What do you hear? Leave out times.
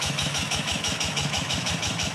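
The single-cylinder diesel engine of a two-wheel walking tractor running steadily at a constant speed, with a rapid, even firing beat. It is under load, driving an irrigation water pump.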